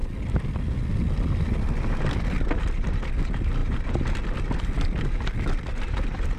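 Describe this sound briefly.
NS Fuzz downhill mountain bike running fast down a dirt trail: wind buffets the microphone with a steady rumble, over tyre noise and constant rattling and clicking of the chain and frame over bumps.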